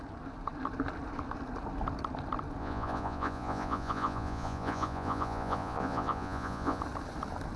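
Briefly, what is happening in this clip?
Bicycle rolling over a dirt and gravel track, with many light clicks and rattles from the bike over the bumps.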